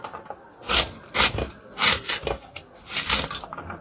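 Onion being sliced against an upright curved floor blade (boti): about six short, crisp cuts at an uneven pace, roughly one every half second to a second.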